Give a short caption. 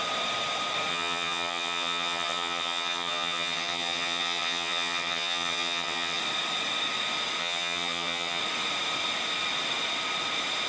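F-35's Pratt & Whitney F135 jet engine running on the ground: a steady rush with several high-pitched whines.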